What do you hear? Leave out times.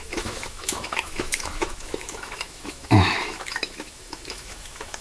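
A person chewing a mouthful of fast-food chicken nugget close to a microphone, with soft, faint mouth clicks throughout.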